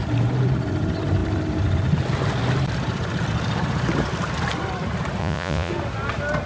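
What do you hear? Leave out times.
Boat motor running steadily with wind on the microphone and a wash of water.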